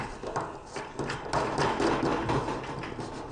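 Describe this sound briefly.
Drain fitting being hand-tightened onto the underside of a stainless steel utility sink: knocking and scraping of the fitting and hands against the sink.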